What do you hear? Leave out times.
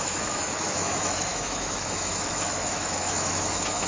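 DT-75 crawler tractor's diesel engine running steadily as the tractor drives slowly over snow, with a steady high hiss over it.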